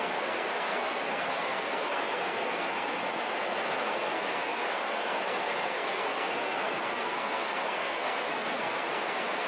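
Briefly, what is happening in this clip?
Heavy rain falling in a steady downpour, an even wash of noise with no let-up.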